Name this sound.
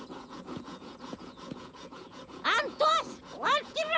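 scythe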